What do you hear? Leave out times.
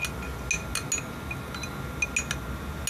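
Glass and metal clinking.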